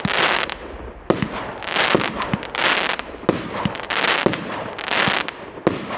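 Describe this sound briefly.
A 200-shot, 1-inch 'Ivanhoe' consumer fireworks cake firing.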